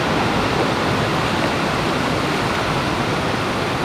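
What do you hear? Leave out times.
Waterfall cascades pouring over tiered limestone shelves into pools.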